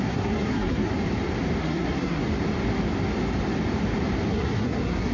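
Steady low rumble of a car idling, heard from inside its cabin.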